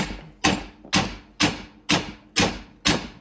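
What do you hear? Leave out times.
Hammer blows peening the rivets of a new nose sprocket flat on a Stihl chainsaw guide bar, which rests on a steel block.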